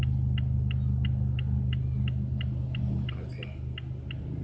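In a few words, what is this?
turn signal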